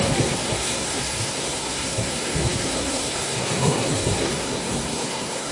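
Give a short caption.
Waves washing on a rocky shore.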